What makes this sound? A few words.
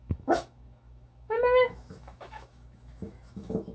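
dog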